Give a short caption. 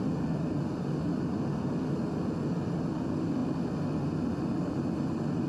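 Propane burner of a small Devil Forge melting furnace running with a steady rushing noise at full fire.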